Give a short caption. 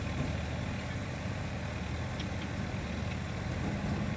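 JCB backhoe loader's diesel engine running steadily.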